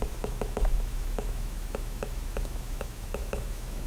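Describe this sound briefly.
Stylus tip clicking and tapping irregularly on a tablet's glass screen while handwriting.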